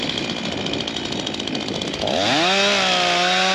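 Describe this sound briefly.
STIHL MS251 two-stroke chainsaw cutting through a dry dead log at full throttle.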